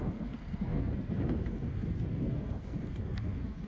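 Wind buffeting the microphone of a camera on a moving bicycle: a steady, dense low rumble, with a few faint clicks.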